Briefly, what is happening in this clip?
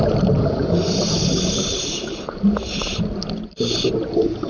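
Scuba diver breathing through a regulator underwater.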